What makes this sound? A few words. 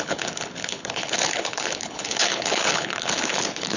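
wrapping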